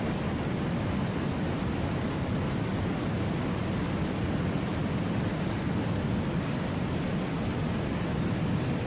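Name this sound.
waterfall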